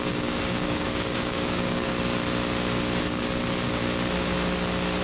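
Steady electrical mains hum with hiss, with no field sound or voices: the videotape's soundtrack has dropped out. The hum cuts off abruptly near the end as the normal sound returns.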